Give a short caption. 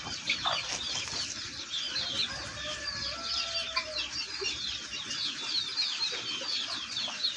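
Poultry calling in a yard: a constant chatter of short, high chirps.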